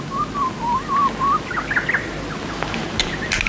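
A soft, wavering whistle-like call lasting about a second and a half, followed by a couple of faint chirps and a few small clicks near the end.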